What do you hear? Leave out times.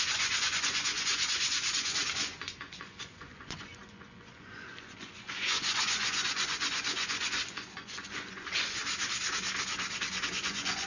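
Gloved fingertip rubbing quickly back and forth over a 1979 Buick Limited's cracked vinyl dash pad, working baking soda into super glue along the crack.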